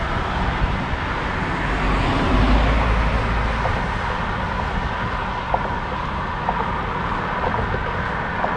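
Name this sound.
traffic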